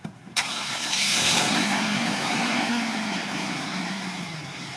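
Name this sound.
pickup truck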